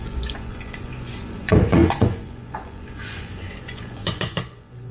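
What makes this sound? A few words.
bowl and spoon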